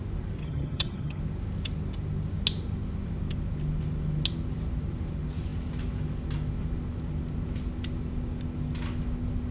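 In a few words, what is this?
room tone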